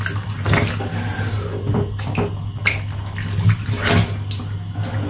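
Hands scooping and splashing tepid water from a sink onto the face to rinse off after a shave: a series of irregular splashes and drips over a steady low hum.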